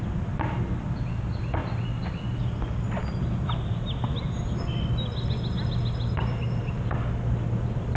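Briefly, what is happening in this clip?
Basketball bouncing on an asphalt court: single sharp smacks at uneven intervals, about a dozen in all, over a steady low hum.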